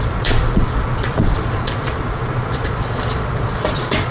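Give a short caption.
Scattered sharp clicks and taps from hands handling things on a tabletop, about a dozen over the half minute, some in quick pairs, over a low steady hum.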